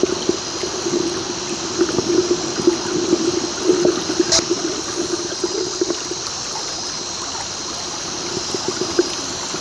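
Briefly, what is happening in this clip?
Shallow mountain creek running over rocks: a steady rush of flowing water.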